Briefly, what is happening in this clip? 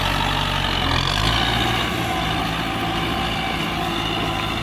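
Kubota M9540 tractor's four-cylinder diesel engine running steadily under load while pulling a disc harrow through dry soil.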